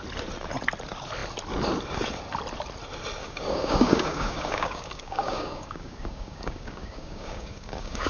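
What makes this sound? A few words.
kayak paddle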